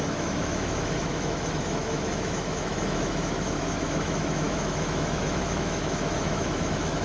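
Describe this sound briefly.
A bus's diesel engine running steadily, heard from the back seat, with a low hum.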